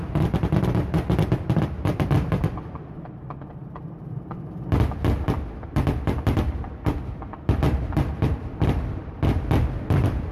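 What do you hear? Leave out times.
Fireworks going off in quick succession.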